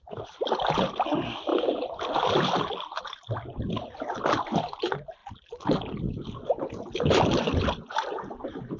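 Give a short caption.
Water slapping and sloshing against the hull of a small boat drifting on open sea, mixed with irregular knocks and clatter from handling gear aboard.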